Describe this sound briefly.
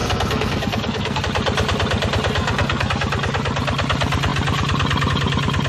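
Kubota RT125 single-cylinder horizontal diesel engine running steadily, with a fast, even chugging of firing pulses.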